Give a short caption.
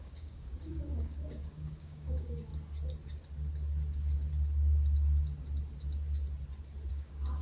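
Scissors snipping the curly coat of a Bichon Frise's head: scattered faint clicks, over a steady low hum.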